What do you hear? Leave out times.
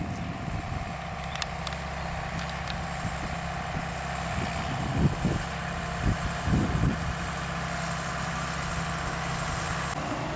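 John Deere 6920S tractor's six-cylinder diesel engine running steadily under load while ploughing.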